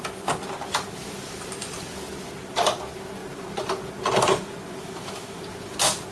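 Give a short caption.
Irregular sharp clicks and knocks of fluorescent tubes and their plastic lampholder fittings being handled while a tube is swapped in a light fixture, with switch clicks, over a steady low hum.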